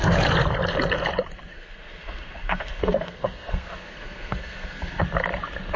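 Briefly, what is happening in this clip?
Waves breaking and washing over a camera at the waterline: irregular loud splashes and sloshing surges as each wave rushes in and swirls around it, over a steady wash of surf.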